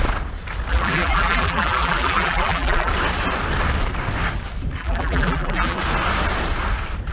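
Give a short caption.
Wind buffeting a GoPro Hero 5 Session's microphone while skiing fast downhill, with the hiss of skis running over groomed snow. The hiss dips briefly several times.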